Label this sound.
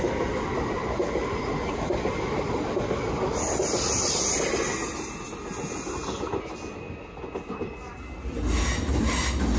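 electric train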